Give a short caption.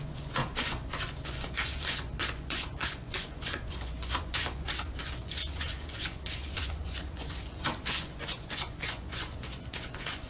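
Tarot deck being shuffled overhand in the hands.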